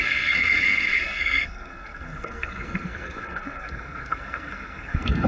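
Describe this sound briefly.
Scuba diver breathing through a regulator underwater.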